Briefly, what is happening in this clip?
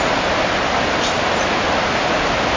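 Jungle ambience.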